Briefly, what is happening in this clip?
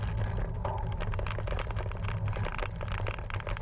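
Cyclocross bike being ridden over rough trail: a steady low rumble of wind on the microphone with constant rattling and clicking from the bike.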